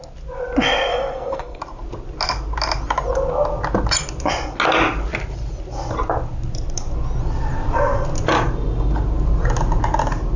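Repeated clicks and knocks of the plastic and metal parts of a photocopier's waste toner unit being handled, fitted together and screwed up, over a steady low hum.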